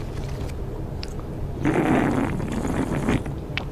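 Loud, wet slurping and smacking mouth noises of someone eating a snack on purpose, lasting about a second and a half from about two seconds in, over a steady low ventilation hum.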